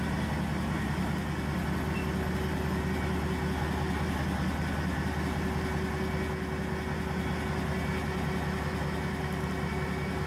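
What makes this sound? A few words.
diesel railcar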